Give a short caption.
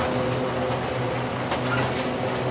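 A train rolling slowly over jointed track and points, heard from the driver's cab: a steady hum from the train's traction equipment with irregular clacks of the wheels over rail joints.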